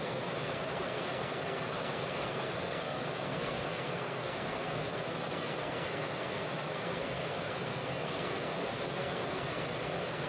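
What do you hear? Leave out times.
River rapids rushing over rocks: a steady, unbroken rush of whitewater.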